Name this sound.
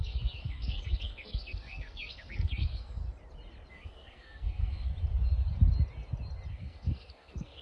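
birds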